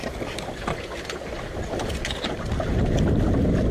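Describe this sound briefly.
Wind buffeting the microphone over the rush of water along the hull of a small sailing dinghy under way.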